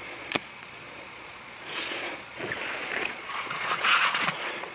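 A steady, high-pitched chorus of insects in the evening grass. Footsteps swish through the grass about two and four seconds in.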